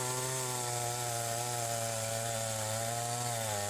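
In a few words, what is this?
chainsaw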